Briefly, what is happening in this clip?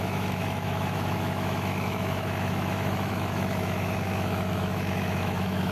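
Indo Farm tractor's diesel engine running steadily at an even pitch while pulling a disc harrow through the soil.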